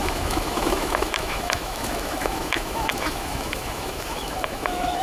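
A flock of ducks and swans at the water's edge: a few sharp claps about one and a half and three seconds in, and faint calls from the waterfowl near the end.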